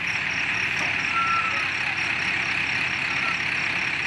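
Diesel engines of hydra mobile cranes running steadily while the cranes hold a shipping container, with a high-pitched warning beeper repeating about three times a second.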